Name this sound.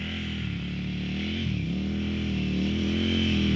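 motorcycle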